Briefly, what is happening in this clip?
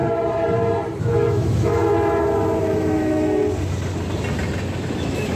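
Freight train led by Norfolk Southern GE Dash 9-40CW and Dash 9-44CW diesel locomotives sounding its air horn in two long blasts.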